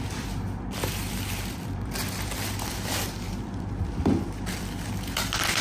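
Plastic bubble wrap rustling as it is pulled off a box, with a short low knock about three and a half seconds in. Then the wrap is squeezed in the hands and its bubbles pop in a quick run of sharp snaps.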